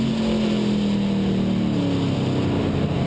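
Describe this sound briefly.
Stock race car's engine heard from inside the cockpit under racing load.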